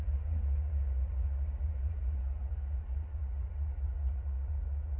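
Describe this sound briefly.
Freight wagons rolling along the rails with a steady rumble.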